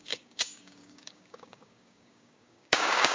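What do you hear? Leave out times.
AR-15-style rifle firing fast.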